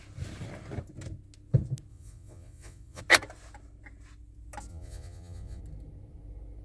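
A few clicks and knocks inside the car, two of them sharp. About four and a half seconds in, the Renault Megane 2's 1.5 dCi diesel begins turning over in −17 °C cold: a steady low rumble with fast, faint ticking.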